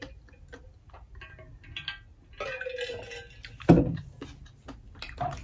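Close-up eating and drinking mouth sounds: small wet clicks and smacks, with swallowing from a drink bottle and a short hum. A single heavy thump about three and a half seconds in, as the insulated metal bottle is set down on the table.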